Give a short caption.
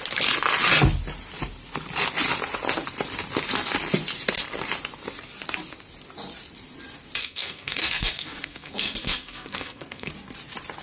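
A parcel's cardboard box and wrapping being torn open and crumpled by hand.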